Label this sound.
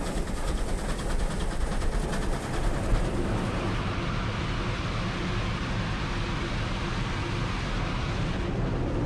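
train whistle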